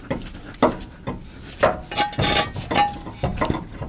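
Irregular metal knocks and clinks as a GM 4WD truck's front axle half shaft (CV axle) is manoeuvred up into place under the truck, with a short metallic ringing tone after two of the knocks.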